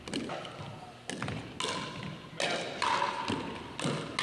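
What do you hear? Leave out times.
Pickleball rally: the hollow pock of paddles hitting the plastic ball.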